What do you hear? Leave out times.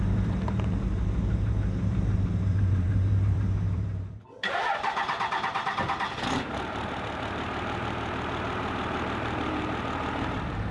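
Engines of classic Chevrolet C10 pickup trucks running and revving across several cut-together shots.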